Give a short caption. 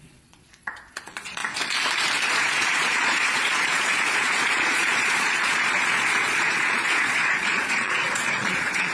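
A large audience applauding.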